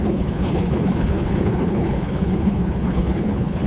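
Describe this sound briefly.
Loaded oil tank cars of a freight train rolling past at a steady pace, a continuous rumble and clatter of steel wheels on rail. Brief high squeals from the wheels come and go now and then.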